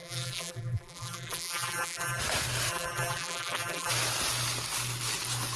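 Plastic bubble wrap rustling and crinkling with scattered small crackles as it is handled and lifted out of a cardboard box. A low hum that pulses about twice a second sits underneath.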